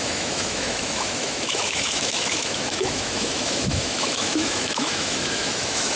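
River water trickling and sloshing steadily at a grassy bank, with scattered light clicks and ticks.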